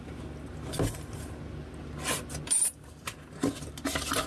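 A small cardboard box being opened by hand. There is a sharp tap about a second in, then rustling and scraping of cardboard as the flaps are pulled open, with a loud brief rip near the middle and another click a little later.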